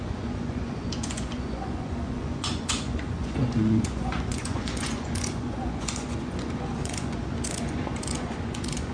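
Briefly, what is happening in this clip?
Ratchet and click-type torque wrench tightening the aluminium intake manifold bolts of a 5.3 LM7 V8 in the torque sequence. Scattered sharp clicks of the ratchet pawl.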